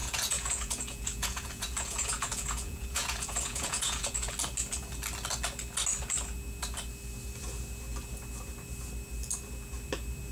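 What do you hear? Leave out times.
Typing on a computer keyboard.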